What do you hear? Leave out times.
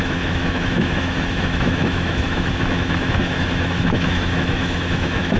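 Small fishing boat's outboard motor running under way, with the hull knocking on the chop and wind on the microphone.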